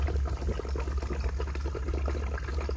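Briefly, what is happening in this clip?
A litter of American bully puppies eating together from a shared pan, a steady run of small wet slurps, smacks and chewing clicks. A steady low rumble sits underneath.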